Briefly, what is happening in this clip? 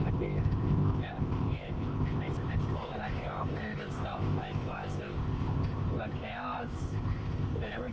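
Indistinct voices over a steady low drone of vehicle traffic.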